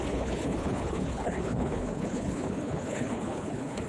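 Fast-flowing river rushing between rocks: a steady wash of water noise. Wind rumbles on the microphone until about halfway through.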